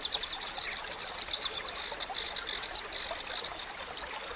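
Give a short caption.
A small bird singing in bouts of fast, high, repeated chattering notes, four phrases in all.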